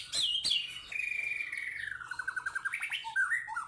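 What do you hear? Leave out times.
White-rumped shama singing loudly and continuously: fast repeated high notes and rattling phrases broken by falling whistled glides.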